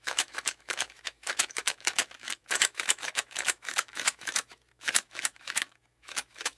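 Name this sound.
clicking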